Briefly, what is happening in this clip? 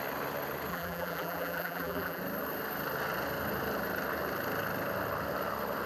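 Helicopter hovering low over a ship's deck.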